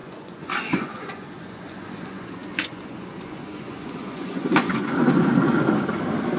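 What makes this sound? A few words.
pickup truck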